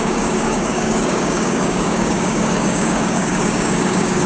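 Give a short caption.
Richpeace multi-needle quilting and embroidery machine running steadily, its row of needles stitching at speed with a constant mechanical hum.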